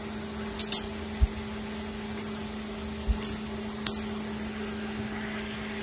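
Handling noise from a handheld camera: a low thump just after the start, then a few short scratchy clicks, over a faint steady electrical hum.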